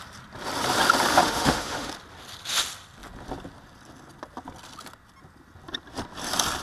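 An RC Slash truck creeping over grass and dry leaves, heard from its onboard camera: crunching, rustling noise in three main bursts, the longest about half a second in, with scattered clicks between them.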